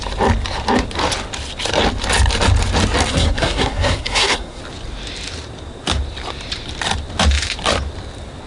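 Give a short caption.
Filleting knife cutting and scraping through a snapper on a plastic cutting board.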